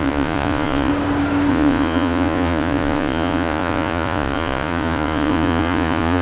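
Jet engines of an All Nippon Airways Boeing 777-200ER climbing out after takeoff: a steady, loud rush of engine noise with a single steady drone note running through it.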